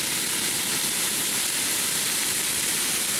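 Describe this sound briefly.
Seasoned steaks sizzling on a hot ribbed grill surface: a steady, even hiss.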